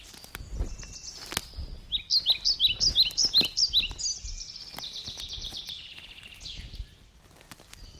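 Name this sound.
songbird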